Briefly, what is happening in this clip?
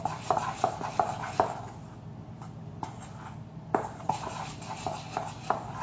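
Metal spoon stirring dry flour in a stainless steel bowl, scraping and clinking against the bowl in irregular bursts.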